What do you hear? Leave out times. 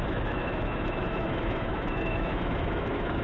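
Steady loud road and engine noise inside a moving car, picked up by a dashcam microphone, with a few faint short tones coming and going.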